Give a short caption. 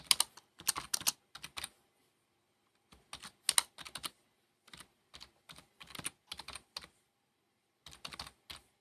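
Typing on a computer keyboard.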